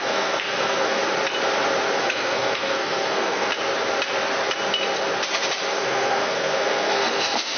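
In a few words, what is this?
forging hammer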